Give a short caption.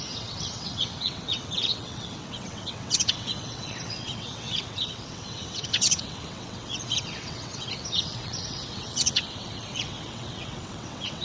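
Birds calling: many short, sharp chirps, often in quick clusters, scattered throughout over a steady low background rumble.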